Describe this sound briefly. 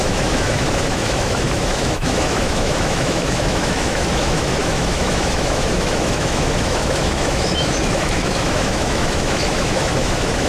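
A steady rushing noise, like running water, that goes on without a break.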